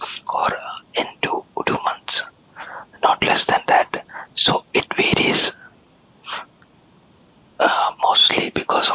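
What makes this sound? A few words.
whispering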